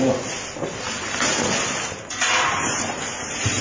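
Woven plastic sack rustling and scraping as a parcel is handled and a cardboard box is pulled out of it, with a couple of sharper rustles about one and a half and two and a half seconds in.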